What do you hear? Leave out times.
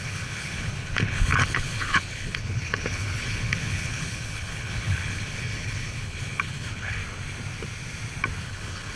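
Skis sliding over snow, a steady rushing noise with wind on the camera, broken by scattered sharp clicks and knocks.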